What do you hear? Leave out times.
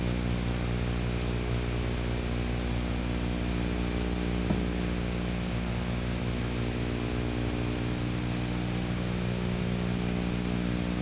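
Steady electrical mains hum with a stack of overtones over a constant hiss.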